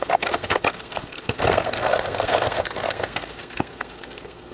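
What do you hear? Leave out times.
Hands rubbing, scraping and handling plastic sewing machine parts as they are cleaned: irregular scratching and scuffing broken by light clicks and knocks.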